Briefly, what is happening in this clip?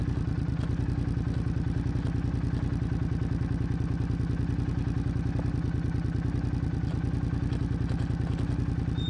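Royal Enfield Interceptor 650's parallel-twin engine through an Officine Zard full exhaust, running steadily at an even pitch with no revving while the bike is ridden.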